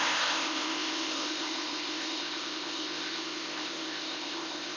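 Shop vac motor (a carpet-cleaning machine) running steadily, with a constant whine over loud rushing air as its exhaust blows out through PVC pipes.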